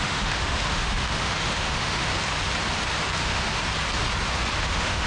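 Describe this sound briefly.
Steady rain falling, an even hiss.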